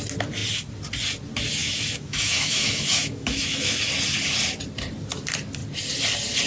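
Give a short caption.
Blending brush scrubbing ink through a stencil onto cardstock: a faint, scratchy rubbing in many short strokes with brief breaks between them.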